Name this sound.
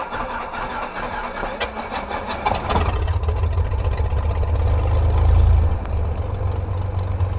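airplane engine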